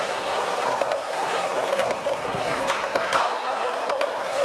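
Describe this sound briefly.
Skateboard wheels rolling over rough concrete.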